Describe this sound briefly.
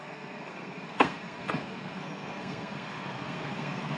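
Shimabara Railway KiHa 2550A diesel railcar pulling slowly into a station, its engine running with a low hum and growing louder as it nears. Its wheels click over the rail joints at irregular intervals as it passes close.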